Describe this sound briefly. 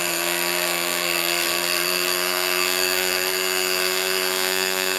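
New RO-JETT .51 two-stroke glow engine with a 10x6 propeller being hand-flipped: a string of sharp flips and pops.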